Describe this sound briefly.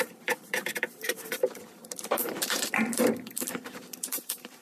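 Brush marker nib scratching across drawing paper in runs of quick colouring strokes, with many small ticks in between.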